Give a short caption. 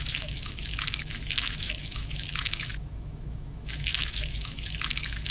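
Sticky, wet squishing and crackling of lipstick and petroleum jelly being pressed and worked together.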